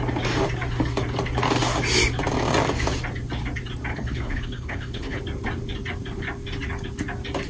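Clock ticking faintly and steadily in a quiet room, over a low steady hum.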